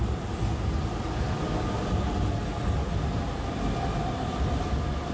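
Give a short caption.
Hanshin Railway express train pulling into the platform and slowing to a stop, its motors whining and gradually falling in pitch, over a steady hiss of heavy rain and wind on the microphone.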